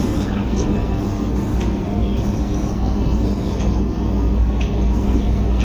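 Steady low background rumble, with a few faint high chirps about two and a half seconds in and a few soft clicks.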